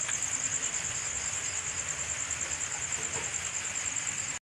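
Night insects chirping in a steady, high-pitched chorus that pulses about six times a second; it cuts off suddenly near the end.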